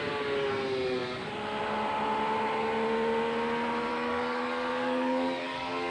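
Racing motorcycle engine pulling hard at speed: the pitch drops about a second in at a gear change, then climbs steadily as the revs rise, with another change up near the end.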